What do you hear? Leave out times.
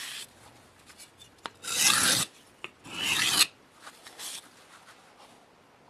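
Hand abrasive strokes on a cleaver.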